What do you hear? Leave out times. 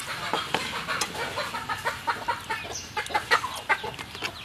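Chickens clucking and a rooster crowing in the background, over sharp clicks and taps of a knife on a wooden cutting board and a spoon in a bowl.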